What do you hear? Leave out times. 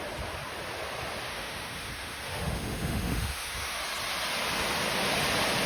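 Ocean surf washing up the beach, a steady rush that swells and fades as each wave comes in. Wind buffets the microphone with a gusty low rumble.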